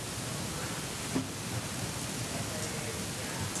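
Steady meeting-room background noise, a low rumbling hiss from the room and microphones with no talking, and one short faint click about a third of the way through.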